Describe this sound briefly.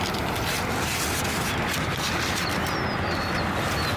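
Rustling and clicking as plastic soda bottles and raw meat bait are handled by hand, over a steady outdoor hiss.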